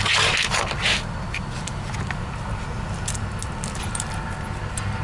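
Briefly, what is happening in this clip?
Dog nosing and licking at a wooden treat puzzle.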